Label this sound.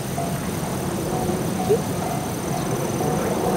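crossing bell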